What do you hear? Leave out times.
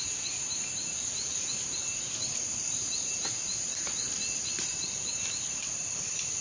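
Insects droning steadily in one high continuous tone.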